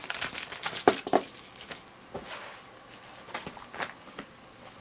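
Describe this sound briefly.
Cat toys being handled on a carpet: many small clicks, rattles and crinkling.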